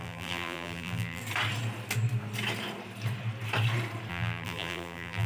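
Buffalo being milked by hand: streams of milk squirting from the teats into frothy milk in a plastic bucket, a short hiss with each pull, coming unevenly about twice a second. A low steady hum runs underneath.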